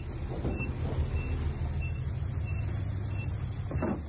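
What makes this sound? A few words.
bulldozer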